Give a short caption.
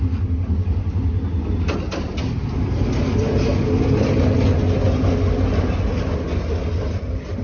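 An intercity express train arriving, hauled by a diesel locomotive.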